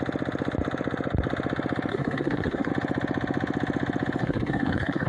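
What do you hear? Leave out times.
Small 3 hp single-cylinder diesel engine running steadily with a fast, even chugging beat while it drives a water pump.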